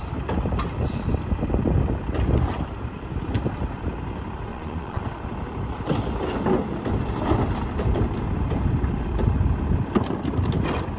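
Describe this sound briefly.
Mack LEU garbage truck with a Heil Half/Pack front-loader body and Curotto Can working on route: diesel engine running, air brakes hissing and repeated clanks and knocks.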